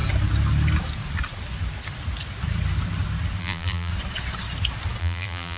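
A puppy eating food off the ground, making scattered small chewing clicks and smacks over a low steady rumble.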